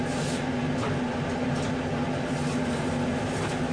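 Steady electric hum of a running kitchen appliance or fan motor, with a few faint light clicks and knocks over it.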